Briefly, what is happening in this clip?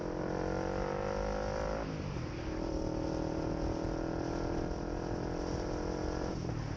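Sport motorcycle engine heard from the rider's seat, running at steady cruising revs under a steady high hiss.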